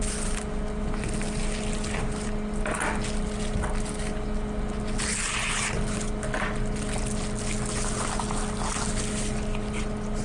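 Packaging rustling and tearing in irregular bursts as a mailed envelope is opened and the trading cards inside are handled, with a few sharp clicks, over a steady low electrical hum.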